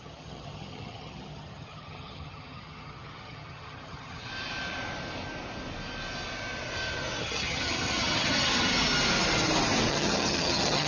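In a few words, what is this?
jet airliner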